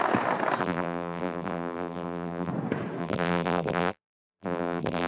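Aerial fireworks going off: repeated sharp bangs of bursting shells over a continuous crackle, loudest in the first second, with single strong bangs a little after three seconds, near four seconds and at about five seconds. The sound cuts out completely for about half a second shortly after four seconds.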